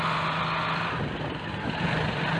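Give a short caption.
Engine of a moving passenger vehicle running steadily, heard from on board, its note shifting up and down now and then with the throttle.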